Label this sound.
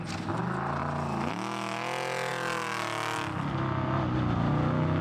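race truck engine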